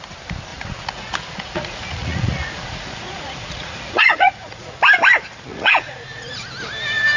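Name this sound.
horse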